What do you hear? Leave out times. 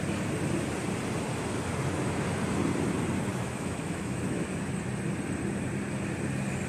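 Steady low engine-like drone under a constant outdoor hiss, unchanging throughout.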